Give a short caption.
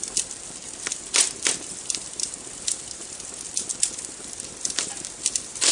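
Wood campfire crackling: irregular sharp pops and snaps over a faint steady hiss, with a few much louder pops scattered through.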